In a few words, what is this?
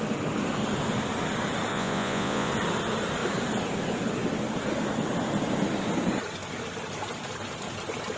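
river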